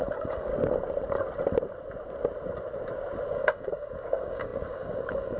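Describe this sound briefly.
Underwater sound of an underwater hockey game picked up by a submerged camera: a steady muffled hum and water rush with scattered sharp clicks and knocks from the play on the pool bottom.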